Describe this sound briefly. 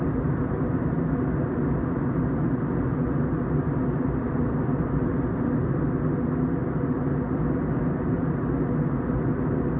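Steady drone of an Airbus A321's jet engines and rushing air, heard inside the passenger cabin, with a steady low hum under it.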